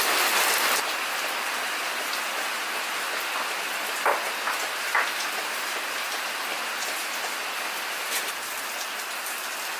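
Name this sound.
rain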